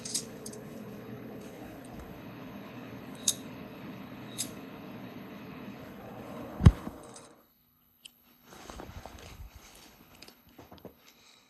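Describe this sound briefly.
Small metal clinks and clicks from hand tools and steel brake-line fittings being handled, over a steady hum.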